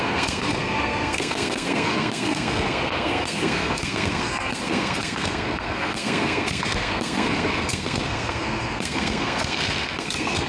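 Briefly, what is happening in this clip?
Fireworks display: a rapid run of sharp bangs from aerial shells bursting, over continuous crackling.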